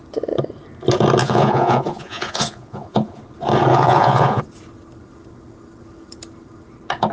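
Plastic Lego bricks clicking and clattering as they are handled, in several short bursts of rattling with quiet gaps between, the longest about three and a half seconds in.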